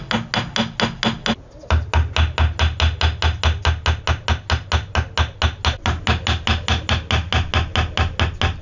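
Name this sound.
hammer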